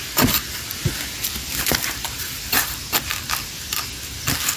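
Metal digging blade striking and scraping into dry, stony soil while digging out a wild yam, about eight sharp strikes unevenly spaced.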